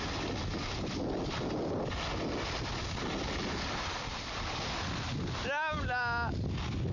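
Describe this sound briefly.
Steady rush of wind on the microphone of a camera moving fast downhill, mixed with the hiss of sliding over snow.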